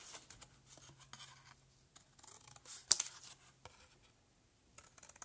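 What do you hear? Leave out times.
Long-bladed scissors cutting through watercolor paper in scattered snips.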